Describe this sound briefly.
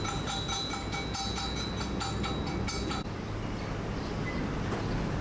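Several CO2 wire-feed (MIG) welding arcs crackling and hissing over a steady low machine hum.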